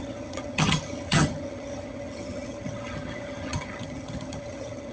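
Two sharp metallic knocks about half a second apart, the second louder, then a faint knock later, from handling the heavy all-metal RC excavator. A faint steady hum runs underneath.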